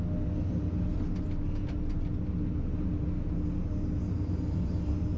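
Takeuchi TB2150 excavator's diesel engine running steadily while digging, with a few faint clicks over the drone.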